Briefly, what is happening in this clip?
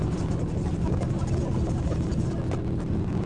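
A motor running steadily with a low hum, with scattered light clicks and taps over it.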